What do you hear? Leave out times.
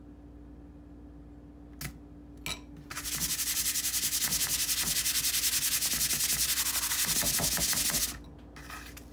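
Breadcrumbs being pressed and rubbed by hand onto egg-dipped perch fillets on a paper plate.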